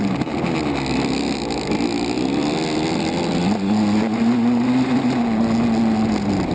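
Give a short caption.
Dirt bike engine heard from on board, its revs rising and falling again and again as the rider accelerates and backs off.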